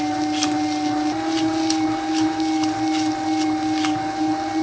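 Electric meat grinder running with a steady motor hum while its auger crushes dry yellow snack sticks into powder. Irregular sharp crackles come a few times a second.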